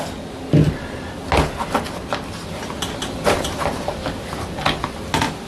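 Scattered clicks and knocks of a clear plastic tool case being handled and set down on the work bench, about eight in all, the sharpest two about a half and one and a half seconds in.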